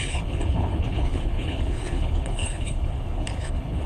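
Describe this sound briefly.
Passenger train running, heard from on board: a steady low rumble of wheels on the track, with a few heavier knocks now and then.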